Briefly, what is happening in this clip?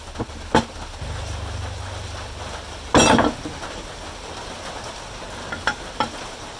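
A handful of sharp metal knocks and clinks as a 150 cc motorcycle engine's crankshaft is worked loose and lifted out of the crankcase.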